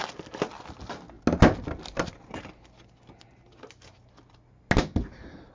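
Plastic card sleeves and a top loader being handled: rustling and sharp clicks over the first couple of seconds, then a loud double click about five seconds in.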